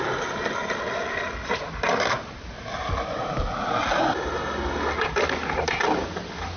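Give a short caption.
Skateboard wheels rolling on asphalt, broken by several sharp clacks as the board pops and slaps back down during flatground flip-trick attempts.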